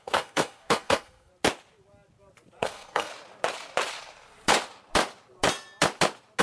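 Pistol shots fired in quick strings, about eighteen in all, often in pairs a third to half a second apart, with a pause of about a second partway through.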